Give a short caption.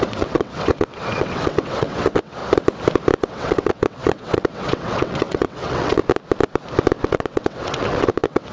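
Ground-level fireworks crackling.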